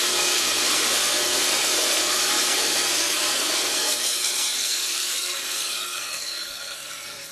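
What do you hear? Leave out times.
A homemade 2x72-inch belt grinder sands the steel blade of an old meat cleaver, making a loud, steady grinding hiss over the low hum of its motor.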